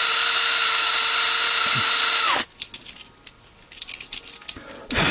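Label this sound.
cordless drill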